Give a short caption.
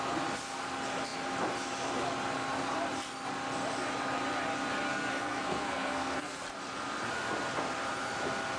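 Vemag 500 filler and its meat-processing line running.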